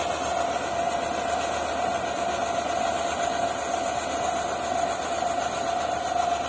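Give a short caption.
HIND rice combine harvester running steadily as it cuts the crop: a constant machine drone with a steady whine on top.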